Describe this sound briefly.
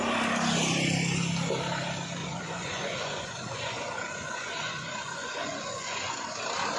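Truck's diesel engine running as the truck drives slowly past close by on a rough dirt road.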